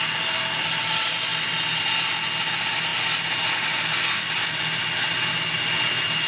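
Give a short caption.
Bandsaw running with a steady hum and high whine, its blade cutting through a wooden spoon blank as it is fed by hand.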